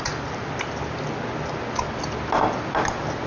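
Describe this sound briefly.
A person chewing a mouthful of yellow stingray, with scattered small clicks of chopsticks.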